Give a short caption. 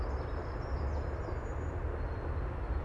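Steady outdoor ambience: a constant low rumble of wind and distant traffic, with small birds chirping faintly in three short spells.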